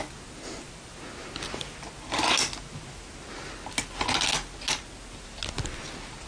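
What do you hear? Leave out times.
Irregular clicks, taps and scrapes of plastic and metal parts being handled as a scope and bipod are fitted onto an airsoft sniper rifle's rail mounts.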